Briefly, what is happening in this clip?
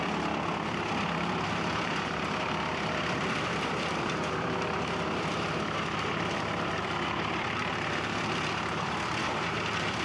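Towed brush chipper running steadily at working speed while branches are dragged to it and fed through to be chipped.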